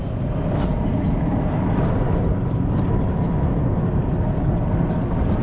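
Open-sided vehicle running steadily along a road: a constant engine drone with heavy low rumble of road and wind.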